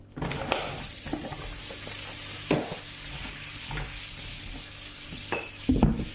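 Sliced mushrooms dropped into hot oil in a frying pan start sizzling a moment in and keep up a steady sizzle. A spatula stirring them knocks and scrapes against the pan several times.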